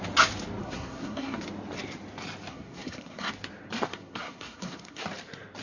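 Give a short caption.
A steady low hum.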